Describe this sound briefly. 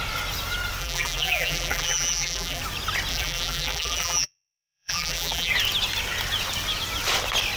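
A flock of young free-range Sonali chickens, about 45 days old, peeping and clucking as they forage.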